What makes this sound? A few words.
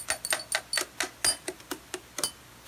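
tapping objects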